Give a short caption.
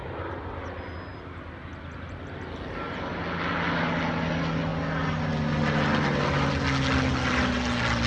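Propeller fighters flying past together: a P-51 Mustang's V-12 and an F4U Corsair's radial piston engine.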